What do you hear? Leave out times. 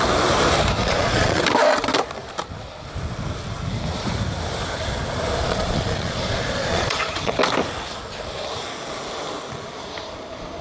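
Skateboard wheels rolling on a hard court surface as the skater pushes and rides.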